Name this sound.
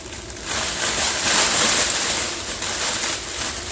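play tunnel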